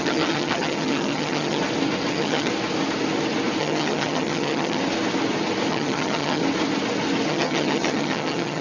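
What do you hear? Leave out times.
Sheldon metal lathe running, its rebuilt quick change gearbox set to the fastest feed (53.5 thousandths), so the gear train and lead screw turn and power-feed the carriage.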